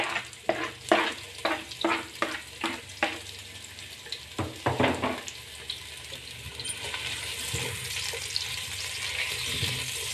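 A knife scraping and knocking on a wooden cutting board, about three strokes a second, as chopped onion is pushed off into the pot; a few scrapes of a spatula in the pot follow. From about seven seconds in, the onion starts sizzling in hot ghee while it is stirred.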